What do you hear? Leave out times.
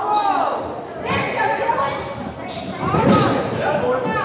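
Basketball game in a large, echoing gym: a ball bouncing on the hardwood court mixed with shouting from players, coaches and spectators.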